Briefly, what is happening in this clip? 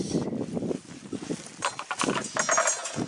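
Knocks and scrapes of lumber and a handsaw being worked on wooden rafters.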